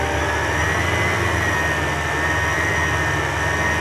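Electric stand mixer running fast, its dough hook kneading bread dough in a stainless-steel bowl: a steady motor whine over a low rumble, the whine rising slightly in pitch in the first second as the motor comes up to speed.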